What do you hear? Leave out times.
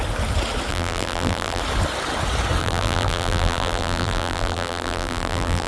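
Water flowing steadily, like a stream or irrigation channel running, with low uneven rumbling underneath.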